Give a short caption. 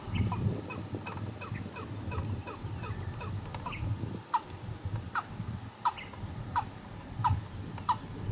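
Watercock calling.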